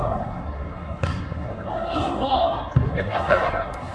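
Two sharp impacts of a jokgu ball being played, about a second in and again about three seconds in, with players' voices calling around them.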